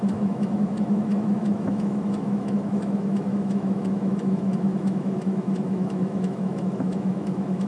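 Car's indicator flasher ticking steadily, about twice a second, over the steady hum of the engine and road heard inside the cabin.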